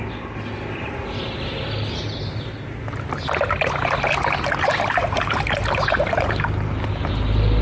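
Water sloshing and splashing in a plastic tub as a hand swishes plastic toy dinosaurs through it, a dense run of splashes lasting about three seconds in the middle. A low rumble builds near the end.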